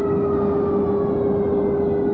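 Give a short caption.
Fire engine's siren wailing.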